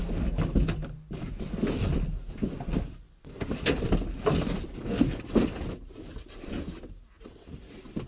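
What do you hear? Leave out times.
A molded truck floor carpet being handled and laid over a bare steel cab floor: irregular rustling, rubbing and scraping, with knocks and thumps as it drops onto the metal and catches on the trim.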